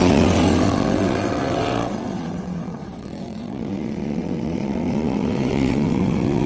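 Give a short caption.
A racing go-kart engine running laps on a short dirt oval.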